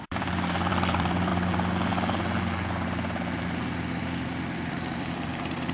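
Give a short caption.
Light two-bladed helicopters hovering and lifting off close by: a continuous rotor chop and engine sound that swells and fades as they move.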